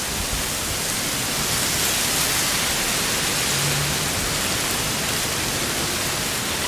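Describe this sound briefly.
A steady outdoor hiss that slowly swells and eases.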